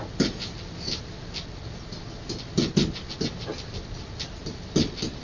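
Interactive whiteboard pen tapping and sliding on the board's surface during handwriting: a scatter of short, irregular clicks.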